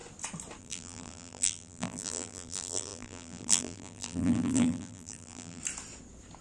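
Close-mic eating of green mussels in Padang sauce: wet chewing and mouth smacks with sharp clicks of mussel shells being handled and pried apart. About four seconds in comes a short hummed voice sound of enjoyment.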